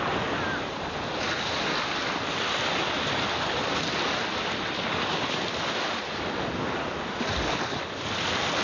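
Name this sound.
ocean waves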